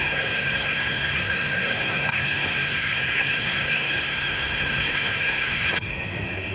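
Prawn curry simmering and sizzling in a pan: a steady hiss that drops away suddenly near the end.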